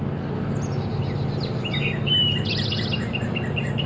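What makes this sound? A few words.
bird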